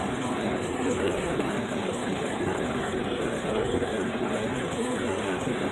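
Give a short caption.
Steady rushing of water from a running home aquarium, even and unbroken throughout.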